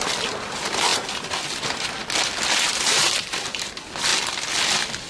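Gift wrapping and clear plastic wrap crinkling and rustling as a present is unwrapped, in a run of irregular rustles with stronger crackles about one, three and four seconds in.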